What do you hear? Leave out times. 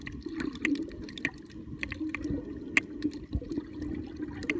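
Underwater sound picked up by a camera filming a coral reef.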